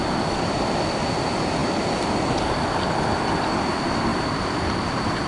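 Steady rushing of river water flowing over rocks, with a thin, steady high-pitched tone above it.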